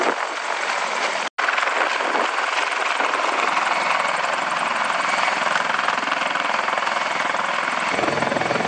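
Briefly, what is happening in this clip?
CH-53E Super Stallion heavy-lift helicopter running close by, its rotors turning: a steady, loud rush of rotor and three-turbine engine noise with a high whine.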